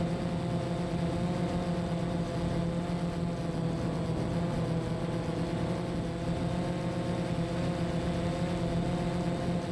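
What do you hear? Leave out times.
Quadcopter's electric motors and propellers running in flight, heard from its onboard camera: a steady whine of several tones over a hiss, the pitch wavering slightly.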